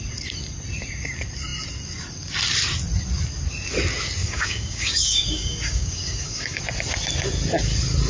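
Dry fallen leaves rustling and crackling, with a sharp crackle about midway and a quick run of small clicks near the end.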